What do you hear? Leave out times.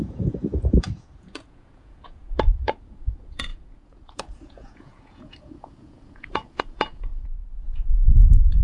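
Metal slotted skimmer clinking and scraping against an enamel soup pot as it is dipped into the boiling soup, giving irregular sharp clicks.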